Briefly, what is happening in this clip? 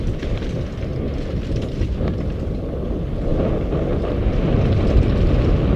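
Mountain bike descending a dirt trail: wind buffeting the bike-mounted camera's microphone over the rumble of tyres on dirt, with occasional knocks and rattles as the bike hits bumps. The noise swells and eases as the speed changes.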